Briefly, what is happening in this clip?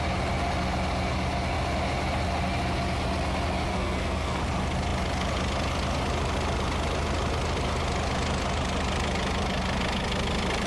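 Vintage Ferguson tractor engine running steadily at a constant speed.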